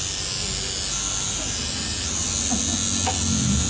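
Electric tattoo machine buzzing steadily as it works ink into skin.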